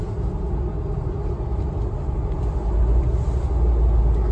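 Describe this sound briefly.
A car driving, its road and engine rumble heard from inside the cabin.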